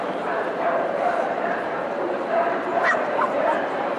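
Dogs barking and yipping over the steady hubbub of a crowd's voices in a large hall, with a short rising yelp about three seconds in.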